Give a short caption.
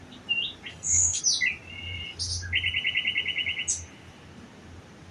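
A songbird singing: varied high chirps and whistles.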